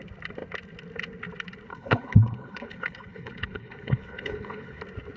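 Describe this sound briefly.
Muffled underwater sound.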